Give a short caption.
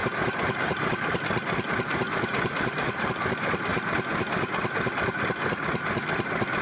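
1988 Delta single-cylinder stationary diesel engine running steadily with a fast, even beat, belt-driving a fodder chopper.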